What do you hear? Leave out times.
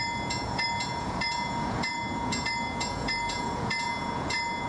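Level-crossing warning bell ringing in a steady rhythm while the crossing is closed.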